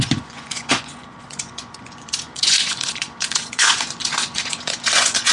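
Trading card pack wrappers crinkling and rustling as packs and cards are handled and opened, in irregular crackling bursts with small clicks; the loudest crinkle comes about three and a half seconds in.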